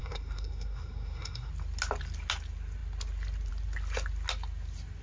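A bare hand squishing and kneading raw chicken pieces in thick wet masala paste in a steel bowl: irregular wet squelches and smacking clicks, the loudest near the end, over a low steady hum.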